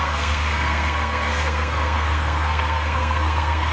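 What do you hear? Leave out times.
Scania 144L 460's V8 diesel engine running, a deep steady rumble.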